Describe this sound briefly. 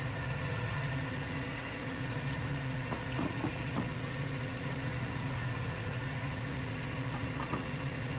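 Refuse truck engine idling steadily, with a few short sharp knocks and clatters at irregular moments.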